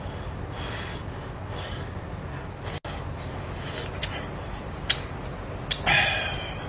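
Close-up eating sounds of spicy tteokbokki: chewing and slurping of rice cakes in sauce, with sharp hissing breaths and a few sharp clicks.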